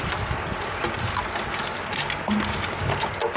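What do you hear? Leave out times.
Empty plastic bottles being handled and tied together with string, giving a scatter of light clicks and knocks.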